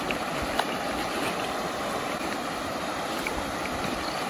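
Shallow, rocky stream rushing over stones in riffles: a steady water noise, with a brief click about half a second in.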